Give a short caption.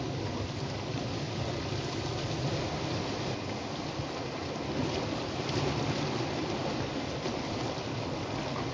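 Sea waves washing in and breaking among shoreline rocks: a continuous rushing surf.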